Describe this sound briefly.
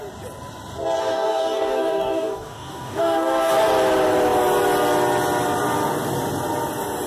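CSX diesel locomotive's air horn sounding a chord in three blasts.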